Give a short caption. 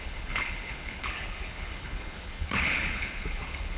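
Badminton rackets striking a shuttlecock during a rally.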